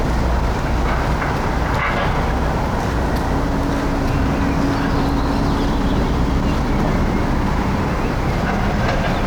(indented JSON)
{
  "title": "Poznan, UAM campus, Center of advanced technologies - at the entrance",
  "date": "2018-06-05 18:16:00",
  "description": "Recorded at the entrance to the Center Of Advanced Technologies at the UAM campus. The place is not busy at all. Just a few people pass by and enter the building. Fright train passing in the background. Someone hitting something monotonously. Sounds like a big metalic arm of a clock. (sony d50)",
  "latitude": "52.47",
  "longitude": "16.92",
  "altitude": "97",
  "timezone": "Europe/Warsaw"
}